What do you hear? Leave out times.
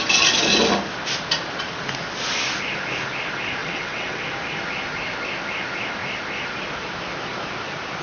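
Steady rain hiss.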